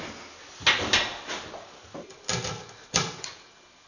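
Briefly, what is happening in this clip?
Wooden knocks and clatter of timber being handled.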